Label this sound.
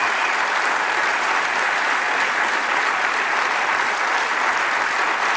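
applause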